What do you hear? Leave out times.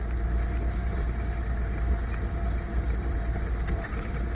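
IMT 539 tractor's three-cylinder diesel engine running steadily under load while pulling a harrow.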